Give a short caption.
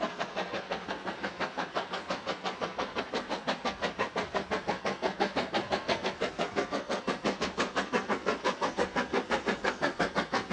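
GWR Large Prairie steam tank locomotive No. 4110 working hard up the line towards the listener, its exhaust beating in a rapid, even rhythm that grows louder as it approaches.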